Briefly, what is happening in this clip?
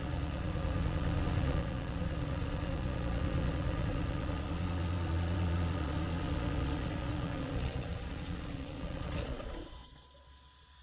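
Porsche Cayenne S 4.8L V8 idling just after starting.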